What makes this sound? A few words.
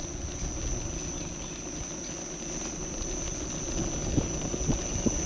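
electric unicycle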